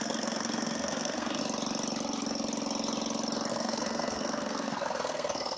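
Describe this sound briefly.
Wisconsin air-cooled engine on a homemade log splitter, running after a year unused.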